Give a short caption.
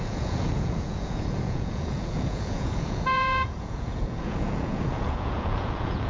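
A car driving, heard as steady wind buffeting and road noise on an outside-mounted camera.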